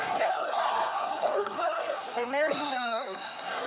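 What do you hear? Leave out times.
Indoor basketball game on a hardwood court: the ball dribbling and sneakers squeaking on the floor, with voices of players and onlookers.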